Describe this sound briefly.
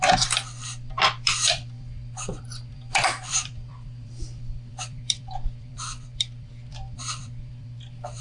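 Small clicks and taps of a fishing rod being turned by hand in a rod-wrapping stand while thread is guided onto the blank.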